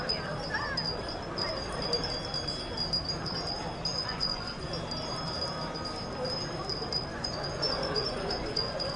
chome asakusa, tokyo - wind bells
Tokyo, Japan